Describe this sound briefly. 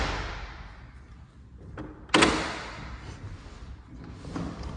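A door being worked, most likely a sliding door.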